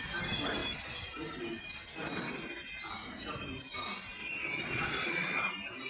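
Curtain-sided freight wagons rolling steadily past on the track, their wheels giving a continuous high-pitched squeal over the rumble of the train.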